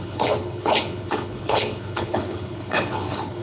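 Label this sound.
stirring spoon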